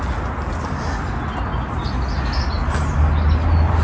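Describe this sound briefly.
Outdoor ambience: a low steady rumble with faint bird chirps in the background.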